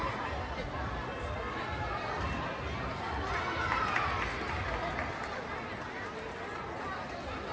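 Crowd of spectators chattering indistinctly over a steady low rumble, with no single voice standing out.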